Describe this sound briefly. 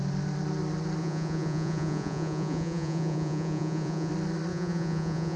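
GoPro Karma quadcopter's electric motors and propellers whining loud and close, heard from the drone's own camera.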